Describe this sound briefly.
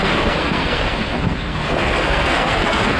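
Small waves washing onto a sandy shore, with wind buffeting the microphone.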